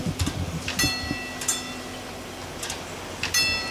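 Level crossing warning bell struck repeatedly, single ringing strokes about a second or more apart, with a steady low motor hum as the barrier boom lowers, stopping shortly before the end; some low thumps in the first half second.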